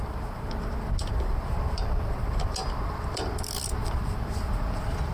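A handful of light metal clicks, irregularly spaced, as a socket ratchet is handled and fitted onto the carburetor mounting bolts of a Gravely tractor engine, over a low background rumble.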